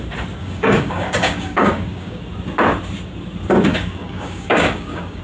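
Slow footsteps on a hard floor, one sharp step about every second, six in all.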